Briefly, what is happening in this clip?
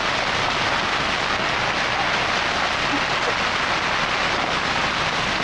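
Steady hiss of rain falling on floodwater.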